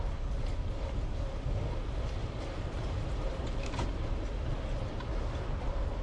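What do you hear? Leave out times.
Steady wind rumble on a bike-mounted action camera's microphone while cycling, heaviest in the low end, with a few faint clicks scattered through.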